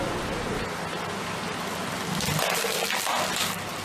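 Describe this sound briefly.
A car tyre crushing plastic cotton-bud tubs resting on bags of peanuts.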